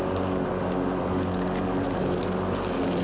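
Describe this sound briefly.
Ryobi 40V brushless electric lawn mower running under heavy load.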